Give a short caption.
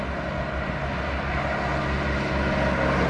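Road traffic passing close by: trucks, cars and motorcycles.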